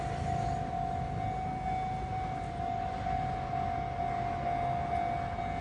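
Japanese railway level-crossing warning bell ringing steadily at one pitch on the Enoden line, over a low rumble.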